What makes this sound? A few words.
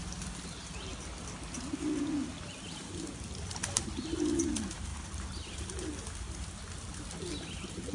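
pigeon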